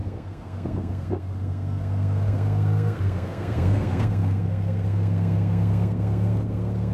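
Tuk-tuk's small engine running steadily under way, heard from the open passenger seat, with a brief dip in its note about halfway through.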